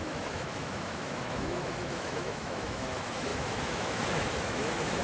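Steady rushing of ocean surf and wind across the microphone, with faint voices talking in the background.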